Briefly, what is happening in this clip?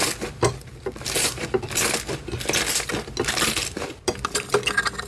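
Slime squeezed and kneaded by hand, giving dense, irregular clicking and crackling pops.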